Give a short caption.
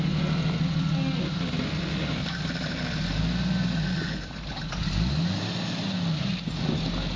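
Jeep Wrangler YJ's engine running at low speed as the locked Jeep crawls over rocks.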